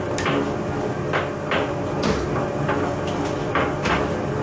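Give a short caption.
Bakery kitchen work.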